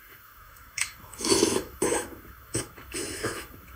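Close-up chewing of tender stewed goat meat and vegetables, in several short bouts starting about a second in, with a sharp click a little before the three-second mark.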